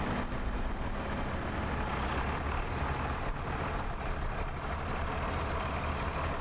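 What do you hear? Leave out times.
Large diesel tractors driving slowly past one after another, a steady heavy engine drone.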